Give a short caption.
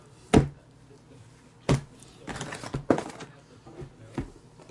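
Sealed cardboard trading-card boxes being lifted, shifted and set down on a table mat by hand, making a series of sharp knocks.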